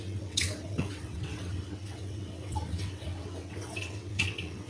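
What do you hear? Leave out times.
Fingers mixing and pressing cooked rice on a steel plate: soft wet squishing with a few sharp sticky clicks scattered through, over a steady low hum.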